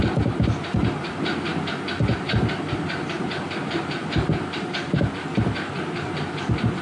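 Computer keyboard keys being pressed one at a time in uneven bursts as a 12-digit number is typed, about a dozen keystrokes, over a steady background hum.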